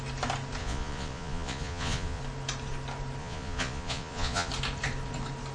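Computer keyboard typing: faint, irregular keystrokes, over a steady low hum.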